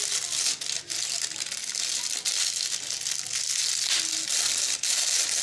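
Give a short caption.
Thin plastic bag crinkling and rustling as it is handled and unwrapped from a small part.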